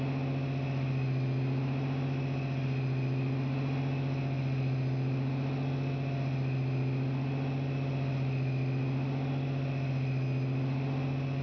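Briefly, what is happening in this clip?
Napier T9-29 Baby Deltic, a nine-cylinder opposed-piston two-stroke diesel, running steadily at a constant speed in a stationary locomotive, with a deep, even hum.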